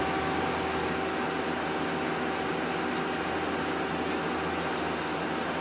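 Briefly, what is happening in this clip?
Spindle of a 2010 Mazak Quick Turn Nexus 200-II CNC lathe running at about 2,700 rpm with a steady whine.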